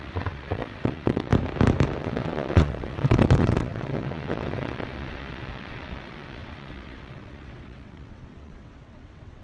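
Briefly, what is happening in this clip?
Aerial firework shells bursting in the sky.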